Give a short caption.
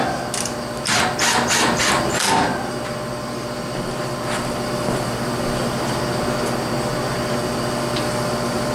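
Cordless drill-driver driving screws into the sides of an air conditioner's metal cabinet in several short bursts with pauses between screws, some bursts broken into rapid clicks. A steady hum runs underneath.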